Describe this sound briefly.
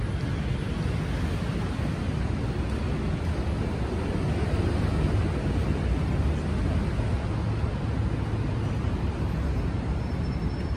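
Steady road traffic rumble from a busy intersection.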